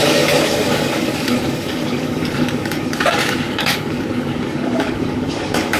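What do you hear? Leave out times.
Pork sizzling steadily in a pan, with scattered clinks and knocks of utensils and dishes.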